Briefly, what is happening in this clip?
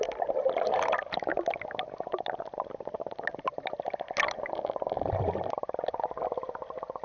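Swimming pool heard underwater through a submerged action camera: a muffled rumble of moving water full of crackling bubbles and small clicks, opening with a loud splash as it goes under.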